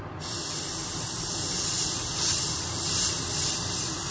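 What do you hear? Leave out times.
Airbrush spraying paint through a stencil.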